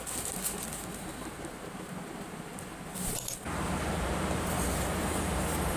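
Light handling of packing materials with small ticks, then two sharp clicks just before three and a half seconds in. A steady rushing noise starts right after the clicks and holds.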